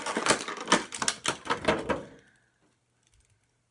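Clear plastic blister-tray packaging crackling and clicking in quick, irregular snaps as an action figure is worked out of it. The noise stops a little past halfway.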